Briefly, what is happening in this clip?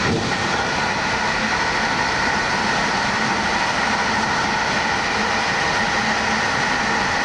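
Train running at speed, heard from its front cab.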